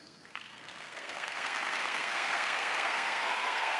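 Large arena crowd applauding: the clapping swells from quiet about a second in and then holds steady.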